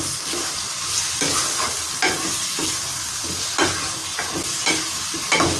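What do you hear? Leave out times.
Meat and sliced onions sizzling in oil in a non-stick pot while a spoon stirs them, with scattered soft clicks and scrapes of the spoon; the meat's released water is being fried off.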